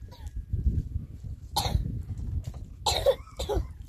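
A person coughing twice, about two seconds in and again near the end, over a steady low rumble.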